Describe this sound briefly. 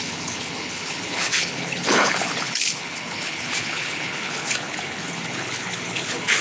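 Aquarium water trickling and dripping steadily.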